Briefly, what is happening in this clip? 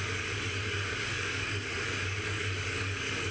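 Van's RV-9A's piston engine and propeller running steadily in flight: a deep hum under a constant rush of air.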